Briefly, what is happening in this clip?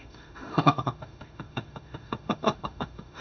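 A man laughing.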